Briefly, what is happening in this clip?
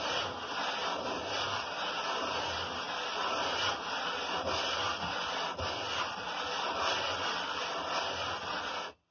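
Briggs & Stratton 5 HP flathead engine block rubbed in circles by hand on sandpaper backed by a flat board: a steady, scratchy rasp of metal on abrasive as the head-gasket surface is lapped flat.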